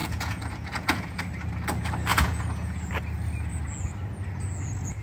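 Footsteps on a gravel lot, irregular sharp clicks and crunches over a low steady outdoor rumble, with faint high bird chirps about three and a half seconds in.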